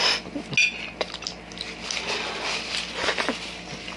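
Metal forks clinking and scraping on plates of instant noodles, with one sharp clink a little under a second in, amid scattered lighter taps and short bursts of noodle slurping.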